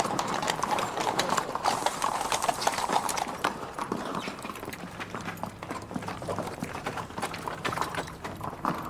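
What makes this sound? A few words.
horse hooves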